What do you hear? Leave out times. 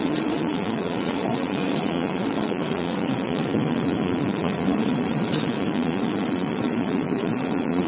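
Steady background noise, an even hiss and low hum without distinct events.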